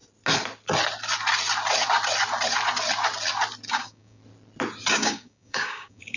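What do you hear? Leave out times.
A spoon scraping and stirring garlic paste into oil in a nonstick frying pan. It starts as a run of short strokes.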